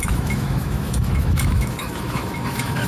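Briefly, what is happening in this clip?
Light metallic jingling and clinking, scattered small clicks throughout, over a low rumble of movement.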